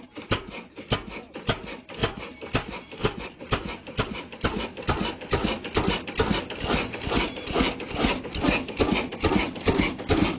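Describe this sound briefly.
Old horizontal single-cylinder diesel oil engine with a heavy flywheel, of Ruston Hornsby type, just started.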